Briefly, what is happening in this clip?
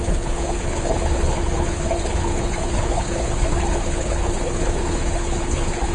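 Steady monsoon rain falling on a backyard swimming pool and patio, a continuous wash of running, trickling water over a steady hum.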